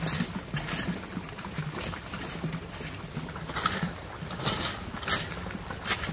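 Metal-tined leaf rake scraping and rustling through dead leaves and wet grass in a series of short strokes.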